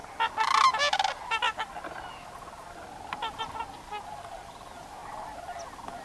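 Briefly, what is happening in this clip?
A chorus of many large waterbirds calling at once: sandhill cranes' rolling, rattled calls mixed with goose-like honking. The calls overlap continuously and swell into louder clusters several times.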